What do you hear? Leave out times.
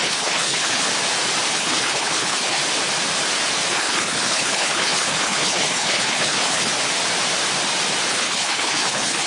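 Cusarare Falls: a tall waterfall pouring onto rocks and into the pool below, making a steady, unbroken rush of water.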